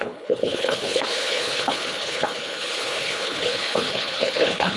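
Chopped tomatoes hitting hot ghee and fried onions in a metal pressure cooker pot and sizzling, the sizzle setting in about half a second in. A spatula clicks and scrapes against the pot as they are stirred.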